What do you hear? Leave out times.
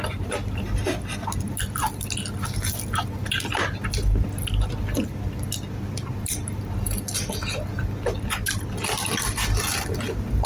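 Close-up mouth sounds of a person eating fried chicken by hand: irregular wet chewing, with scattered short clicks and smacks from biting and finger licking.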